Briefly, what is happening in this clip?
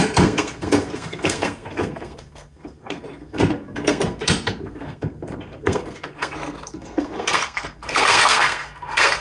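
Irregular knocks, clicks and rustling, as of objects being handled and set down.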